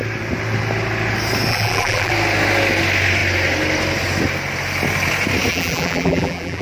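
Engine of an old pickup truck running as it drives up the road and passes close by: a steady low hum that grows louder toward the middle and eases off near the end.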